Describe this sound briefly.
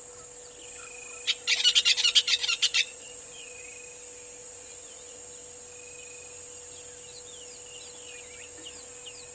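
African bush ambience.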